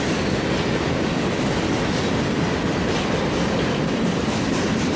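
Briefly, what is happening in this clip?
A CSX diesel-hauled manifest freight train passing.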